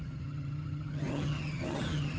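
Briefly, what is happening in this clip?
Triumph Scrambler 900's parallel-twin engine idling just after starting.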